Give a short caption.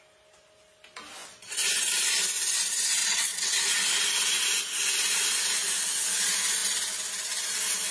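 Turning tool cutting a spinning blank on a wood lathe: a steady, noisy scrape as shavings are peeled off.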